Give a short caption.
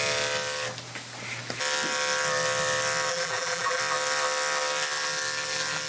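Electric dog grooming clippers running steadily while shaving a matted coat down close to the skin.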